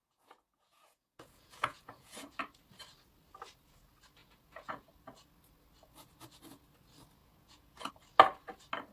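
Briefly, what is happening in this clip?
Kitchen knife scoring a whole aubergine on a wooden cutting board, the blade crunching through the skin and tapping on the wooden spoon handles that stop each cut.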